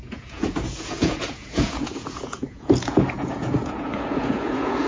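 Cardboard packaging handled on a desk: light knocks and rustles, two sharper knocks about three seconds in, then a steady sliding rustle of cardboard against cardboard.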